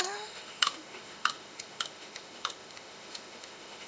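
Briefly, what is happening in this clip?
Sharp mouth clicks, about fifteen at irregular spacing.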